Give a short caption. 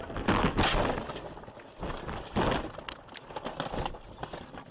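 A car running off the road and crashing into roadside brush, heard from inside the cabin.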